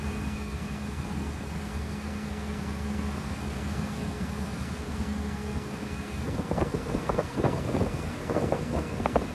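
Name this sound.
ferry engine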